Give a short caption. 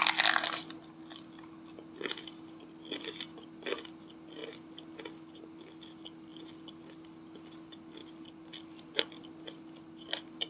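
Close-up crunchy bite into crispy battered fried gorengan.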